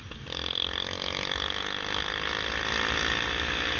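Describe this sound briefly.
Motorcycle engine running at road speed, with wind on the microphone.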